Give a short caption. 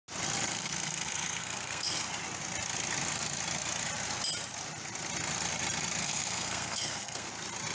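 Engine of a piling winch machine running steadily, with a few short sharp clicks.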